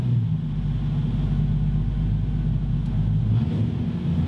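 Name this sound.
car engine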